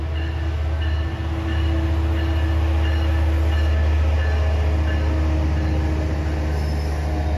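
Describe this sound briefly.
Metrolink EMD F125 diesel locomotive pulling bilevel coaches into the station.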